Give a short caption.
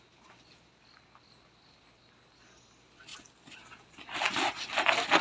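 Mostly near silence, with faint rustling and scuffling.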